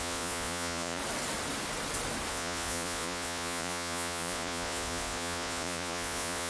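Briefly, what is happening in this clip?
Steady rain falling: an even hiss with an occasional louder drop standing out.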